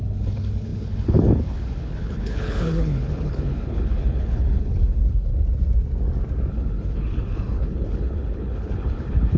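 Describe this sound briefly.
A vehicle driving, with a steady low engine and road rumble.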